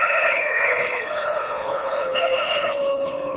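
Rooster crowing: one long, drawn-out crow that slowly falls in pitch, with a second crow overlapping it partway through.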